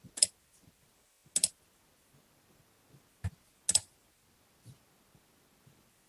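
A handful of faint computer clicks against near silence, two of them quick double clicks, spread over a few seconds.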